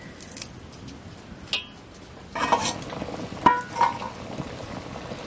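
Steel cookware being handled: a few sharp metal clinks and knocks, some with a short ring, and a brief clattering rattle about two and a half seconds in.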